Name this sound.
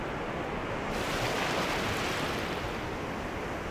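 ocean waves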